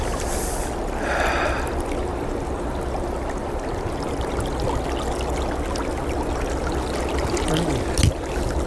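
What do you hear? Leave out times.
River current flowing and gurgling steadily around a wading angler's legs.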